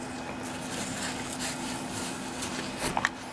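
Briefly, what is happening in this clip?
Steady low hum of workshop background noise, with a few sharp clicks from handling.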